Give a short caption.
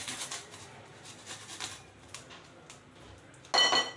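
A garlic clove rubbed on a handheld grater, faint quick rasping strokes.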